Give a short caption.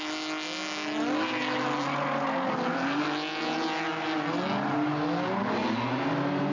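Drift cars' engines revving hard.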